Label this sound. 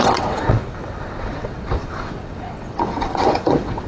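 fishing tackle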